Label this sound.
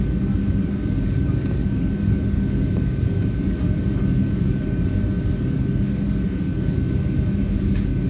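jet engine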